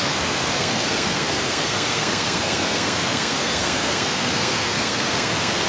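A steady, even hiss with nothing else heard: no voices, commands or rifle movements.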